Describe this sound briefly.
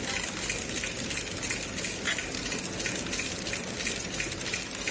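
Haitel HTL-A800 automatic horizontal plum packing machine running: a steady mechanical clatter of dense, rapid rattling and clicking, with a faint steady high whine above it.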